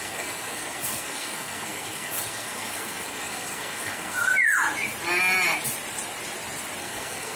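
Common hill myna calling once about four seconds in: a short note, a quick falling whistle, then a drawn-out voice-like sound imitating human speech, over a steady hiss.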